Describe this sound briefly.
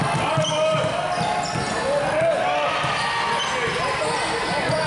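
A basketball being dribbled on a hardwood gym floor during a game, under a steady background of voices from players and spectators echoing in the hall.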